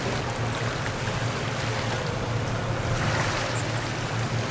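The ferry Elwha's engines droning low and steady as the vessel passes close by, over a constant wash of water and wind noise.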